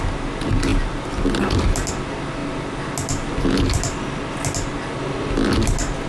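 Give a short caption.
Computer keyboard keystrokes and mouse clicks while entering Blender shortcuts: irregular sharp clicks, often in pairs, with a few duller thumps.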